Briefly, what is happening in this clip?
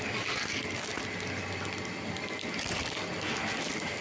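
Cats eating and scuffling over food on a tiled floor: a scatter of small irregular clicks, crunches and rustles.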